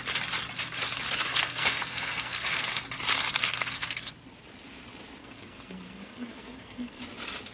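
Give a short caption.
Aluminium foil being crinkled and pressed over an oval flan mould, in loud bursts with short pauses.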